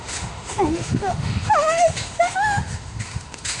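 A girl's voice making short, mostly wordless exclamations, over the low rumble and knocks of a handheld phone camera being jostled while its holder moves about.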